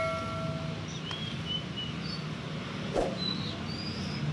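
A bell-like chime rings out and dies away in the first second. Small birds then give several short, high chirps, with a single sharp knock about three seconds in, over a low steady background hum.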